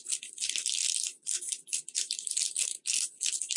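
Clear plastic packaging bag crinkling and rustling in the hands as it is handled, in quick, irregular bursts, loudest about half a second in and near the end.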